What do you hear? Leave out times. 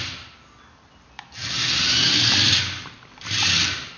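Small yellow plastic DC gear motors of a four-wheel Arduino robot car whirring in about ten short bursts, each starting and stopping as the car is driven by remote control. A few light clicks come before the first burst.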